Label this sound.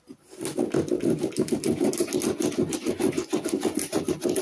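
cardboard box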